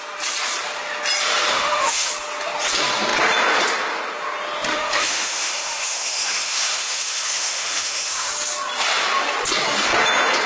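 Metal stamping press at work: irregular bursts of hissing compressed air, the longest near the end, over a faint steady hum.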